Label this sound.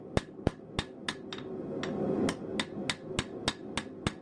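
hammer on anvil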